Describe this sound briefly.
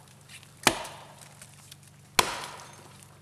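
Dry dead branches snapping and crackling as brush is handled.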